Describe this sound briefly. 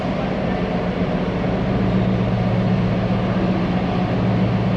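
Diesel freight locomotive approaching at low speed, its engine drone growing louder as it nears.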